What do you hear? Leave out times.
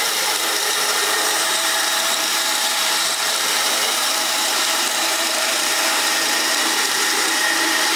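Bandsaw running and cutting lengthwise through a used plastic refrigerator water filter cartridge: a loud, steady sawing noise.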